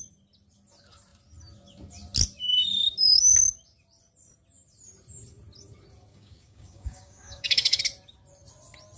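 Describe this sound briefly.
Hill blue flycatcher singing.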